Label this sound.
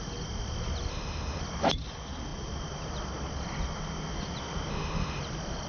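golf club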